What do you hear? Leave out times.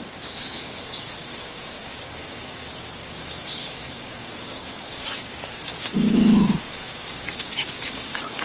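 Steady, high-pitched droning of insects in the grass.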